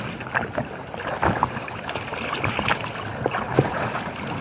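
Choppy waves splashing and slapping against an inflatable kayak under way: a string of short, irregular splashes over a steady wash of water.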